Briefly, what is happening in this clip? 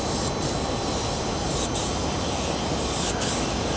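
Aerosol spray paint can hissing in many short bursts as it is sprayed onto a steel freight car, over a steady low hum.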